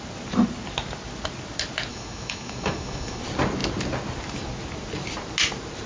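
Hand crimping tool closing on an Anderson Powerpole contact and wire: a scatter of light clicks, then one sharp, loud click near the end.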